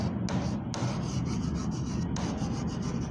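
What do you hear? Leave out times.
A pen stylus scratching across the glass of an interactive display panel as it handwrites words, in a run of short strokes with brief breaks between them.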